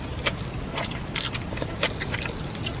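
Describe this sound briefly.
Close-up chewing of a mouthful of chow mein noodles.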